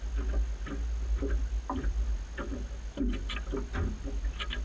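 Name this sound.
boat hull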